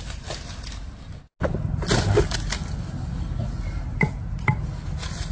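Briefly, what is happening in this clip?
Rustling and scraping of dry bamboo leaves and debris on the ground.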